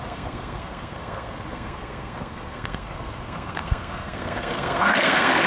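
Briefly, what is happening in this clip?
Longboard wheels rolling on asphalt.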